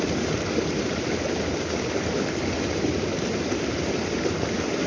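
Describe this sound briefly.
Fast-running stream current, a steady rush of flowing water.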